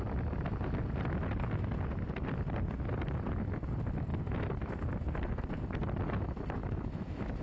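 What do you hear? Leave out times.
Steady wind noise on the microphone over a moving vehicle, loud and even throughout, strongest at the low end.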